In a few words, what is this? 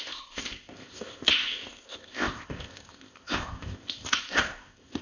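slime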